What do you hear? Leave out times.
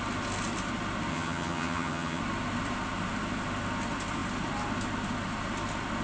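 Large stainless steel pot of sinigang broth boiling hard under a glass lid, a steady bubbling hiss.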